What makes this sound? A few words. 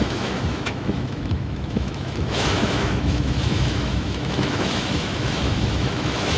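wind and waves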